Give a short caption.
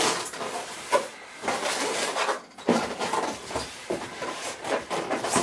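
A white styrofoam shipping box being opened by hand: the foam lid scraping and squeaking against the foam base as it is worked loose and lifted off, with knocks of handling.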